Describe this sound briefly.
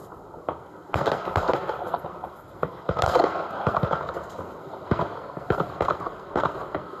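Fireworks going off.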